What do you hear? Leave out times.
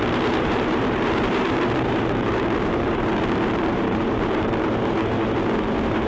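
Mini GP pocket bike's small engine running under way at steady throttle, loud and close.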